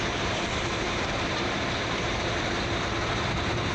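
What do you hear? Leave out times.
Steady wash of road traffic from busy highways and overpasses.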